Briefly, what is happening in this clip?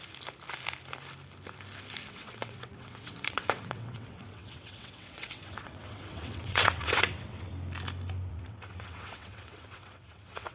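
Black plastic parcel wrapping and bubble wrap crinkling and crackling as they are unwrapped by hand, in irregular bursts.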